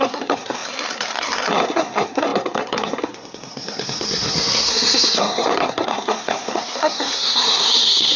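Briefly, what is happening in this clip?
Ultimate Devastation 200-shot finale cake firing a rapid barrage: a dense, machine-gun-like run of shots and bursts with crackle and several whistling tones that fall in pitch.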